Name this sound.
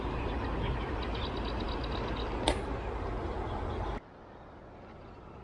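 background noise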